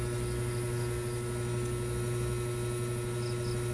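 Steady low hum of background noise with a constant tone in it, a single sharp click at the start, and a few faint, short high chirps now and then.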